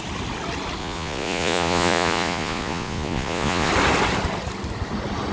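Small sea waves washing up on a sandy shore, the surf swelling and fading about every two seconds, with wind rumbling on the microphone.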